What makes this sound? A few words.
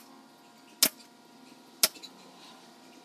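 nail gun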